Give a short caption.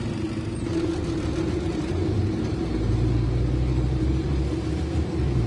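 Scania N230UD OmniCity bus heard from inside the saloon while driving.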